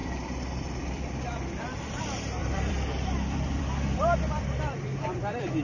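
A motor running with a steady low hum that cuts off suddenly about four and a half seconds in.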